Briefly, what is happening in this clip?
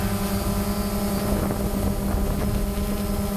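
DJI Phantom quadcopter's motors and propellers buzzing steadily in flight, heard close up through the camera on the drone: a low hum with a stack of higher tones above it.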